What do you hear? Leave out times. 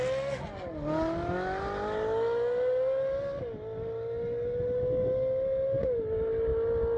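Ferrari 458 Speciale's naturally aspirated 4.5-litre V8 through an Fi Exhaust valvetronic catback with catless downpipes. It is first revved in place in about five sharp blips.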